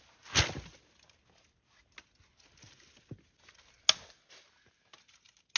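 An armful of dry branches dropped onto leaf litter with a clattering crash about half a second in, then dry sticks snapped by hand, giving two sharp cracks, with light rustling and clicking of wood between.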